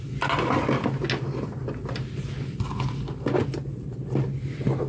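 A clear plastic parts-organiser box being handled and opened: a scattering of short plastic clicks and knocks, with the snap latches coming undone.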